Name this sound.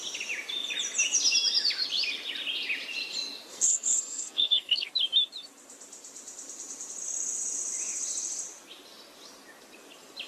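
insects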